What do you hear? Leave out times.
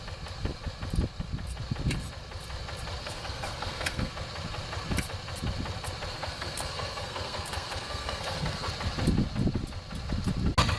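Kubota RD85 single-cylinder horizontal diesel engine of a two-wheel hand tractor running steadily as the tractor is driven through the paddy on cage wheels.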